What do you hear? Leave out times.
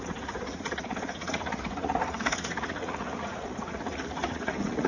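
Mi-8 helicopter flying slowly overhead with a load line hanging beneath it.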